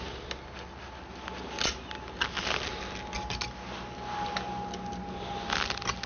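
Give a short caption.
Small clicks and clinks of a small metal part and tools being handled on a laptop repair bench.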